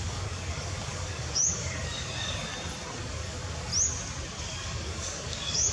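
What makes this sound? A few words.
bird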